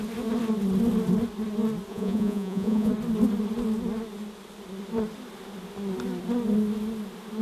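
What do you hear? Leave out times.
A mass of honey bees buzzing around an opened hive, a steady, wavering hum: the colony is agitated and defensive because its brood nest has been broken into. A few light knocks come through now and then.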